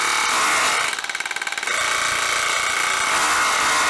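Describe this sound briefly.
Panasonic cordless rotary hammer with an electro-pneumatic hammer action, run in hammer mode with its bit pressed into a wooden block.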